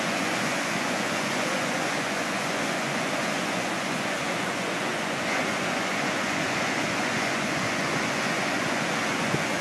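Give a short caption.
Steady, even wash of ocean surf mixed with wind.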